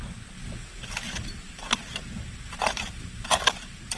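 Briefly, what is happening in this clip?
A short-handled hoe digging into a dry earth bank: irregular sharp clinks and knocks as the blade strikes soil and stones, with scraping and crumbling dirt between strikes.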